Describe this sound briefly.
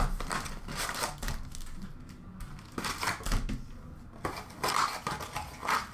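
Upper Deck O-Pee-Chee Platinum hockey card packs being handled and opened: wrappers crinkling and tearing in a series of irregular rustles.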